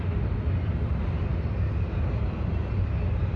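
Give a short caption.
Double-stack intermodal freight train's container well cars rolling past, a steady low rumble of steel wheels on rail.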